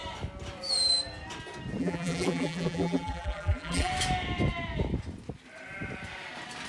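Crowded sheep bleating repeatedly, several calls overlapping, with a few sharp knocks and rattles from the steel pen around the middle.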